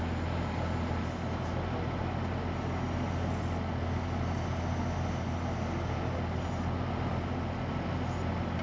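Avant 528 compact loader's diesel engine running steadily with a low, even hum while it powers the hydraulic backhoe attachment digging.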